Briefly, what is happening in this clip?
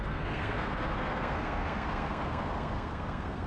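City street traffic: a steady low rumble of road noise that swells as vehicles pass.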